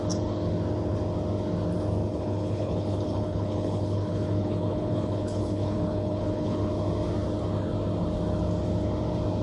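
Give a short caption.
Steady low mechanical hum, unchanging throughout, with a few faint soft clicks.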